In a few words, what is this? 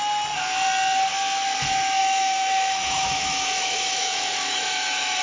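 toilet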